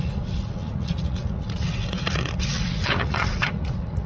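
Paper pages of a paperback picture book being turned and pressed flat by hand: a few short rustles about three seconds in, over a low steady hum.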